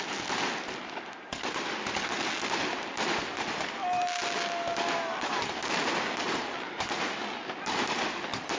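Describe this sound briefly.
Dense barrage of fireworks and firecrackers going off continuously: rapid, overlapping bangs and crackles, with a couple of brief whistles.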